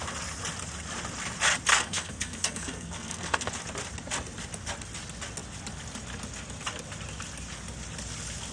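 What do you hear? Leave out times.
Trigger spray bottle spritzing liquid onto a whole smoked hog: quick hissing sprays in bunches.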